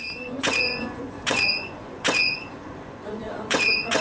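A camera shutter firing studio flashes four times, each click followed by a short high beep from the Profoto strobes signalling they have recharged.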